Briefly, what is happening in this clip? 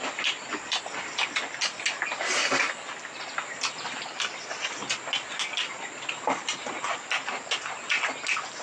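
Close-up eating sounds of people eating rice by hand: chewing and lip smacking, heard as a steady stream of irregular short clicks, a few of them louder.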